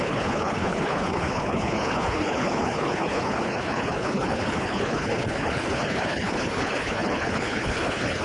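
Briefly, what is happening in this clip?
Muddy floodwater rushing in a steady torrent across a road.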